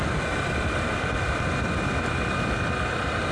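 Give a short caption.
Steady engine and tyre noise of a car cruising along a highway, with a faint high whine above the rumble.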